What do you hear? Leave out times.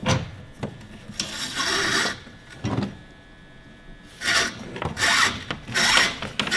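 Rope rubbing through hands and fittings as the outhaul control line is pulled.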